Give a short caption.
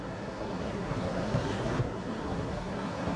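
Ocean surf breaking along the shore, with wind buffeting the microphone.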